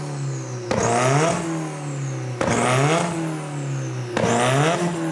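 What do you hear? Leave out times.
Subaru WRX turbocharged flat-four revved again and again through a side-exit exhaust.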